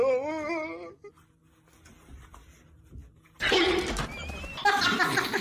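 A cat's drawn-out, wavering yowl that fades out about a second in. After a short lull come two loud, rough, noisy outbursts, the first carrying a brief thin whistling tone.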